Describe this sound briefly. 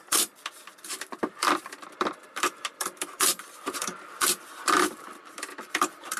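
Woodworking power tools.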